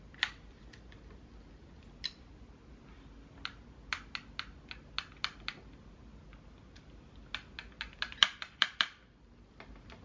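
Sharp plastic clicks and clacks of a hair flat iron being handled and clamped on hair: a few single clicks at first, a run of about seven near the middle, and a quick flurry of clicks near the end.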